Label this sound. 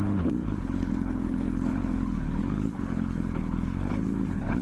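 motorcycle engine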